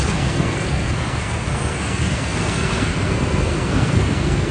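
Toyota FD25 forklift's four-cylinder diesel engine idling, a steady low rumble.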